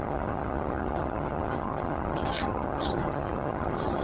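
Steady rushing cabin noise of a Boeing 777-300ER jet airliner in flight, with a few brief faint rustles or clicks about two and a half, three and four seconds in.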